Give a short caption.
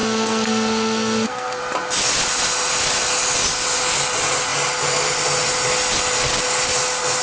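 CNC plasma cutter cutting 10 mm steel plate.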